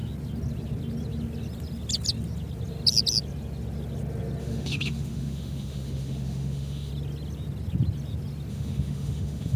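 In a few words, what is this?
bird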